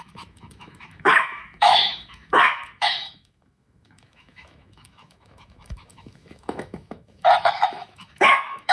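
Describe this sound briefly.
Pomeranian barking in several short bursts, separated by long quiet gaps.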